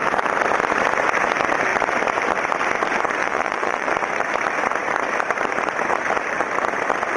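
A large crowd applauding steadily, a dense crackle of many hands clapping at once.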